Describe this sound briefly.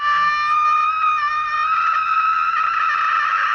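A person screaming.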